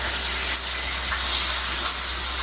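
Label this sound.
hiss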